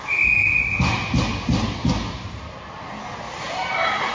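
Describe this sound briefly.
Sounds of an ice hockey game in a rink.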